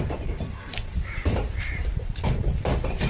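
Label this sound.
knocks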